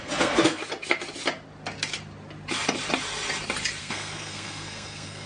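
Pots and lids clattering on a stovetop for about three seconds, then a sudden steady hiss of steam from a stovetop pressure cooker as its pressure is released, slowly fading.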